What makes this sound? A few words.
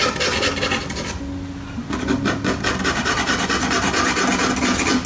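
pencil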